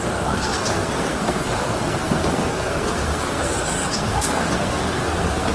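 Outdoor lakeside ambience: a steady low background hush with faint, high-pitched small-bird chirps, including one short wavering call about four seconds in and a few scattered ticks.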